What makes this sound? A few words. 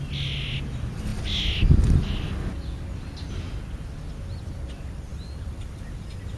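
starling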